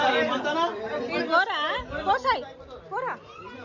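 A group of people talking over one another, with a few louder, swooping calls in the first half.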